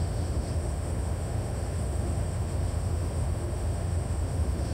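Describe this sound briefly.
Insects chirping in the grass: a fast, steady pulsing trill.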